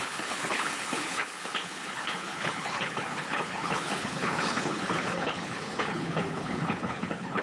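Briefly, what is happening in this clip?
BR Standard Class 2 2-6-0 steam locomotive No. 78019 passing with its train of coaches.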